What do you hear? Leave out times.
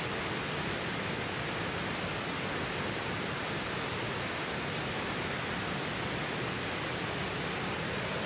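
Water spilling over a low concrete weir, a steady rushing that does not change.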